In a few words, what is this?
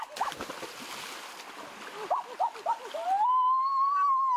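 turkey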